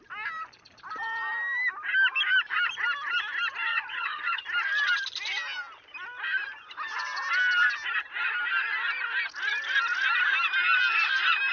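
A large flock of birds calling over one another: many short calls that bend up and down in pitch, overlapping in a continuous, loud chorus.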